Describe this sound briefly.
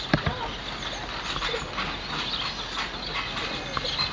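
Backyard trampoline being jumped on: repeated bounces with creaks and knocks from the springs and frame.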